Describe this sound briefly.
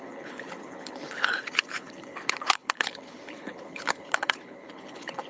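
Knife clicking and tapping against freshwater mussel shells as they are pried open.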